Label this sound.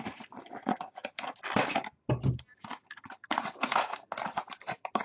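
card pack wrapper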